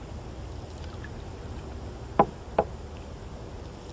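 Two sharp knocks about half a second apart, a wooden canoe paddle striking the aluminium canoe's hull, over a low steady rumble.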